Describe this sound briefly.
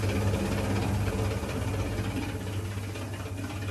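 Single-shaft shredder running, its rotor chewing through a load of aluminium can pull-tabs: a steady machine hum under a continuous crunching rattle of metal.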